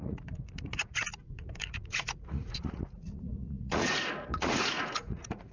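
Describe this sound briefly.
Benelli M4 12-gauge semi-automatic shotgun firing.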